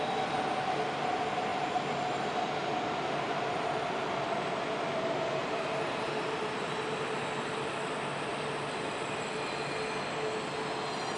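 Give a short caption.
E7 series Shinkansen train running on the station tracks.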